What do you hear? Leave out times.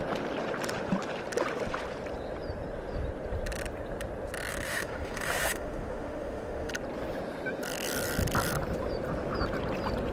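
A hooked wild brown trout splashing and thrashing at the water's surface in several short bursts.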